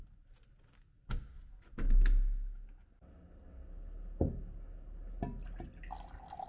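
A key turning in a front-door lock with small metallic clicks, a sharp clack, then a heavy low thump, the loudest sound. Then a glass knocks down on a tabletop and water is poured from a plastic pitcher into the glass near the end.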